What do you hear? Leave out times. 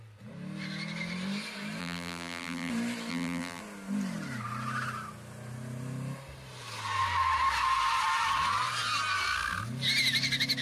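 FSO Polonez drifting: its engine is revved up and down hard while the tyres squeal.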